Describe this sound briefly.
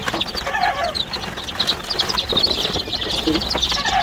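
A brooder full of newly hatched upgraded native chicks peeping constantly, many short high chirps overlapping.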